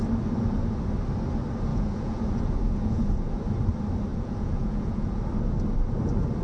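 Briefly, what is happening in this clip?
Seat Leon on the move: a steady rumble of tyre, road and engine noise.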